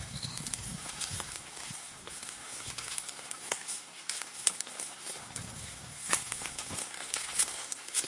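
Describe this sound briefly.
Several people's footsteps crunching over dead branches and forest-floor litter, with frequent irregular snaps and cracks of twigs underfoot.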